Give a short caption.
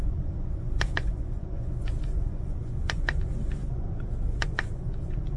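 Sharp clicks of steering-wheel switch buttons pressed one at a time at irregular intervals, about eight in all, over the low steady hum of the Honda WR-V's engine idling.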